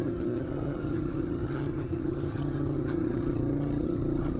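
Dirt bike engine running steadily under throttle, its firing pulses even and its pitch nearly constant.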